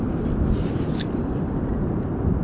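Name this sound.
fishing reel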